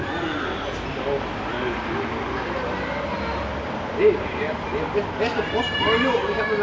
Soldiner Straße 14, Berlin - A Sunday afternoon at the cornershop.
[I used the Hi-MD-recorder Sony MZ-NH900 with external microphone Beyerdynamic MCE 82]
Soldiner Straße 14, Berlin - Ein Sonntagnachmittag vor dem Späti.
[Aufgenommen mit Hi-MD-recorder Sony MZ-NH900 und externem Mikrophon Beyerdynamic MCE 82]